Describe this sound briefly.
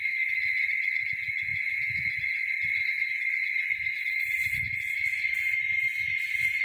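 Cicadas droning in a loud, unbroken high chorus.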